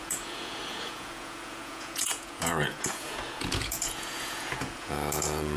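A few scattered clicks of a computer keyboard and mouse. A man's voice makes a brief sound a little before the middle, then a held, steady-pitched vocal sound near the end.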